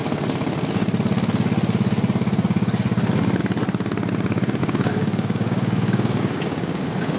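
Small petrol engine of a theme-park speedway ride car chugging with a fast, even pulse. It runs louder from about a second in while the accelerator is held down, then eases off near the end as the car slows.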